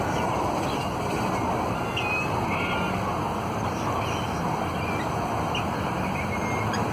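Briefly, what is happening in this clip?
Twenty-eight parrots (Australian ringnecks) giving a few faint, short chirping calls while feeding in a tree, over steady low background noise.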